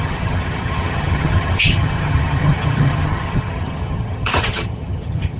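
Steady low room hum with scattered low thumps and handling noise of a person moving about a small room, a sharp click about one and a half seconds in, a brief high beep, and a short rattle of clicks a little later.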